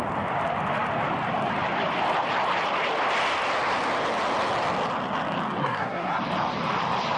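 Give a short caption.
Jet fighter aircraft in flight, its jet engine making a loud, steady noise with no break.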